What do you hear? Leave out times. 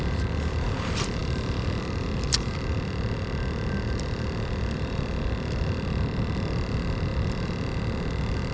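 Steady low rumble of open-air background noise, with a few light clicks and taps spread through it.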